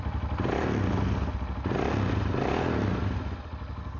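A 2005 Honda CRF230F's air-cooled single-cylinder four-stroke engine running just after a cold start. It is revved twice with the throttle, then settles back to idle near the end, running smoothly with no clattering.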